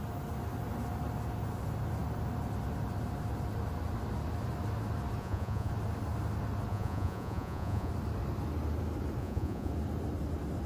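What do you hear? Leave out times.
Cessna Caravan's single turboprop engine and propeller, heard from inside the cabin as a steady, loud drone while the aircraft rolls along the runway.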